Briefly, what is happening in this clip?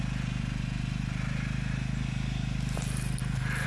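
A patpat two-wheel tractor's single-cylinder engine running steadily.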